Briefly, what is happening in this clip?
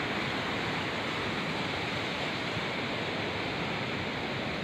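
Small waterfall on a rocky mountain river.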